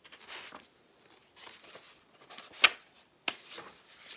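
Pages of a hardcover picture book being turned and smoothed flat by hand: soft paper rustles and swishes, with a sharp tap a little under three seconds in and another about half a second later.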